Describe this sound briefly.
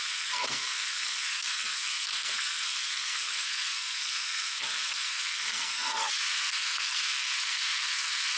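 A few light clicks and taps from a metal candle lantern being handled as its door and top are opened and closed, over a steady, even hiss.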